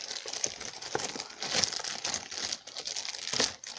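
Clear plastic wrapping on a tablet box crinkling and rustling as hands pull at it, in irregular crackles.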